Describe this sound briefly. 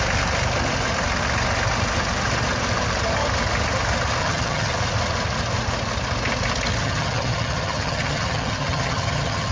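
Vintage farm tractor engine running steadily at low speed as the tractor climbs steel loading ramps into a truck.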